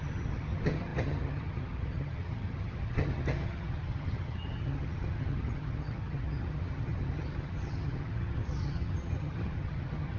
all the mornings of the ... - jun 5 2013 wednesday 07:13